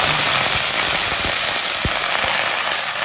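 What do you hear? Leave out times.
Loud, steady sizzle of freshly washed, wet food dropped into hot oil in a pan, starting suddenly and holding even.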